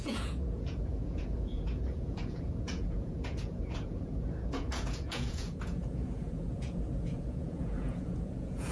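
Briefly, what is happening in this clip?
Hospital exam-room ambience: a steady low hum with scattered small knocks and clicks.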